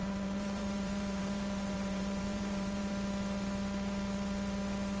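Steady electrical hum, one low tone with fainter higher tones, over an even background hiss.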